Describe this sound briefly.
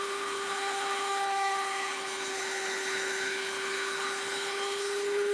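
Router in a router table running at full speed with a profile bit, a steady high whine, as the edge profile is cut on a wooden lid.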